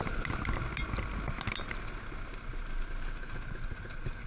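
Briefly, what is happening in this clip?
Enduro dirt bike engine idling.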